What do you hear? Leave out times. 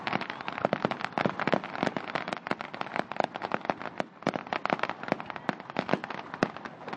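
Fireworks going off in a dense, continuous stream of rapid pops and bangs with no pause.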